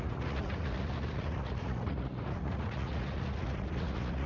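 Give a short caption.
Loud motorcycle ride: a 2014 Yamaha FZ-09's inline-three engine running under way, mostly buried under heavy wind buffeting on the camera microphone.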